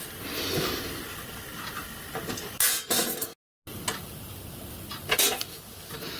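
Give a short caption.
Metal marking-out tools (dividers, calipers) clinking and tapping as they are handled and set down on a metal sole plate.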